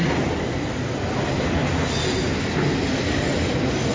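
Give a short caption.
Freight train's flatcars and autorack cars rolling past close by: a steady rumble of steel wheels on rail with a thin, high wheel squeal and occasional clicks as wheels cross rail joints.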